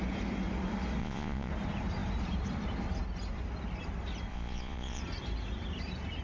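Steady loud rumbling noise, with faint high chirps of small caged birds, Java sparrows and cockatiels, coming in from about halfway through.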